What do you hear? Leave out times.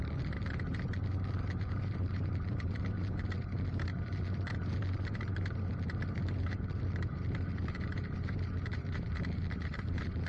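Polaris snowmobile engine running under way, heard from the rider's seat.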